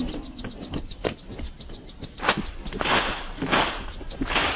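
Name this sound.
hoe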